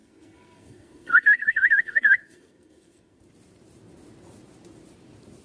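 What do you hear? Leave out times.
A person whistling to call sheep.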